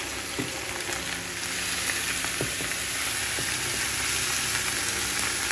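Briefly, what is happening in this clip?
Tuna with carrots, onion and celery frying in hot oil in a pan.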